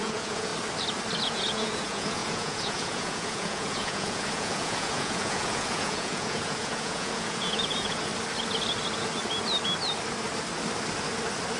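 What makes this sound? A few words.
waterfall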